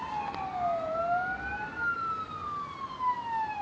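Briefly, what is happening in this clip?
Police car siren on the wail tone.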